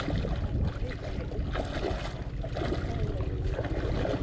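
Water splashing and sloshing at the foot of a rock wall as a hooked shark is grabbed by hand in the shallows, with a few short splashes over a steady low rumble.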